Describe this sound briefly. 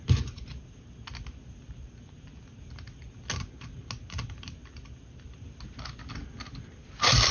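Hard 3D-printed plastic parts of a pull-string propeller toy clicking and knocking as they are handled and fitted together.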